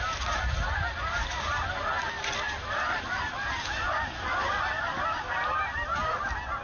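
A large flock of geese honking in flight, many calls overlapping in a steady chorus.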